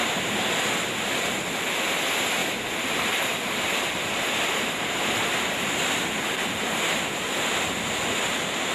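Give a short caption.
Rough lake waves breaking and splashing against a concrete breakwall, a steady rush of surf swelling with each wave, with wind buffeting the microphone.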